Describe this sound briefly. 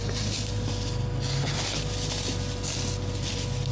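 Plastic grocery bags rustling and crinkling, with scattered clicks and knocks as bagged groceries and cases of soda are lifted out of a car trunk, over a steady low hum.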